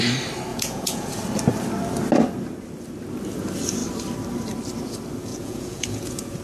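Handling noise as a small lamp is repositioned to relight the coin: a short rustle, a few sharp clicks, then one louder knock about two and a half seconds in, and a last click near the end.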